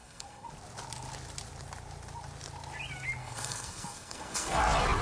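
Outdoor wildlife ambience: a low steady hum with faint scattered clicks, and a small bird chirping briefly about two and a half seconds in. Near the end comes a louder rushing noise lasting about a second.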